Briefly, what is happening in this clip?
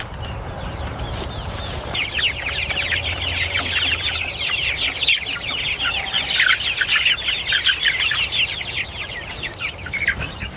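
A flock of young white meat chickens, about five weeks old, peeping and clucking in many overlapping short high calls. The calls come in two long spells.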